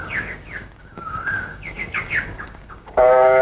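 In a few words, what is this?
calf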